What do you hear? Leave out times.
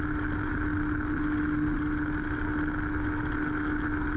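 Motorcycle engine running at a steady, unchanging pitch while cruising, with wind and road noise on the microphone.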